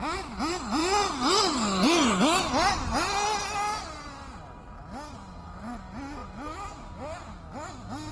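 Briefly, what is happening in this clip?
Small nitro glow engine of an RC buggy revving up and down over and over as it drives, its high pitch rising and falling with the throttle.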